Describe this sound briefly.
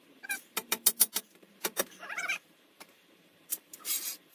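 Sharp, irregular metallic taps of a hammer striking steel tubing, mixed with several short wavering high-pitched squeals.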